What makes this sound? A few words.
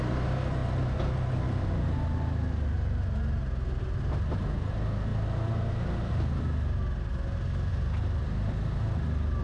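vehicle engine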